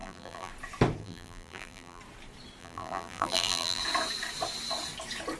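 Water running from a kitchen tap into a stainless-steel sink while dishes and a plastic cutting board are washed by hand. A single knock of dishware comes about half a second in, and the water noise grows louder for about a second and a half past the middle.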